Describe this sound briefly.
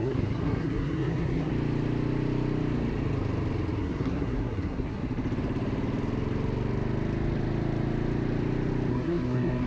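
ATV engine running as the quad is ridden over a dirt track. Its pitch drops and climbs again several times as the throttle is eased and reopened.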